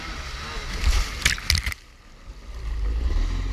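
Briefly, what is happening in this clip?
Kawasaki 650SX stand-up jet ski's two-stroke engine revving up and down as it pounds through rough waves.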